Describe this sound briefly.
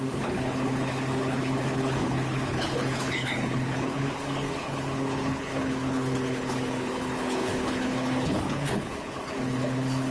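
Garbage truck working a stop: the engine runs steadily with a hydraulic hum in several steady tones while the Labrie Expert Helping Hand automated arm lifts and returns the cart.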